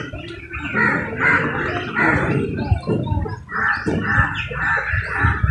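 Birds calling faintly in a series of short, separate calls, more of them in the second half.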